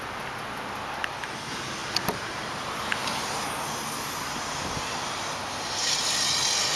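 A 2009 Dodge Journey's 3.5 L V6 idling steadily, heard from behind at the exhaust, with a few light clicks and knocks in the first few seconds.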